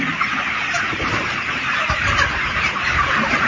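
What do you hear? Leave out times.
A large flock of Sonali chickens clucking and calling all together.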